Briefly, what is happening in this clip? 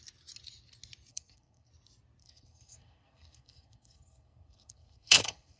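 Loose die-cast toy cars being handled and rummaged from a cardboard box: scattered clicks and light rustling, broken by three sharper clinks of metal and plastic knocking together, the last a short clattering cluster.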